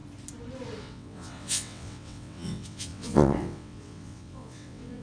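A few light metallic clinks and ticks as bolts are handled and set into a CNC sprocket adapter, the sharpest about one and a half seconds in and another about three seconds in.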